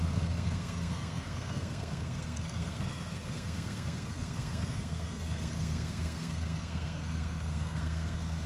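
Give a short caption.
Rice combine harvester's engine running at a steady low drone while it cuts and threshes rice.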